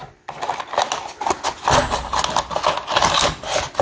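Small cardboard CPU retail box being opened by hand, its flaps scraping and rustling, with irregular light clicks and knocks as the stock Intel heatsink-fan is lifted out. The loudest knock comes about two seconds in.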